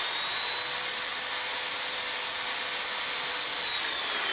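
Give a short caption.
Corded electric drill boring holes through the bottom of an aluminium drink can.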